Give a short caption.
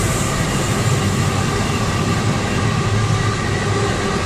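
A long freight train of loaded double-deck car-carrier wagons rolling past behind an electric locomotive: a steady rumble of wheels on rail with faint steady ringing tones.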